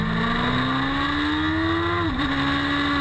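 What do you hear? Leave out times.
Sportbike engine heard from on board, accelerating through the gears.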